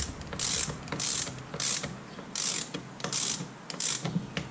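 Hand ratchet wrench clicking in a series of short back-strokes, about one and a half a second, as bolts on a hydrostatic transmission case are tightened down to seat a bearing. The clicking stops about four and a half seconds in.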